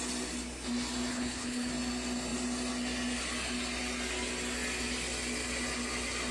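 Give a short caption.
CNC milling machine spindle driving an end mill through a wooden casting-pattern block, cutting steadily: a constant motor tone under a dense hiss of wood chips being cut.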